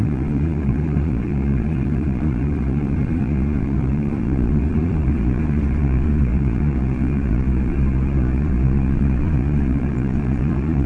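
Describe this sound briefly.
Cabin noise of a Boeing 737 jet airliner on descent, heard from a window seat over the wing: engines and rushing air make a steady, low-pitched noise that does not change.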